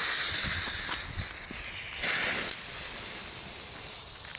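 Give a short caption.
A torch lighter clicks.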